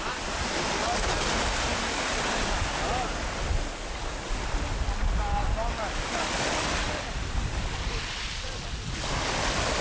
Anholt, Danmark - Waves
The recording is made by the children of Anholt School and is part of a sound exchange project with the school in Niaqornat, Greenland. It was recorded using a Zoom Q2HD with a windscreen.